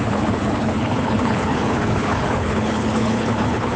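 Classic American muscle car engine running through its exhaust as the car drives by, a steady low rumble.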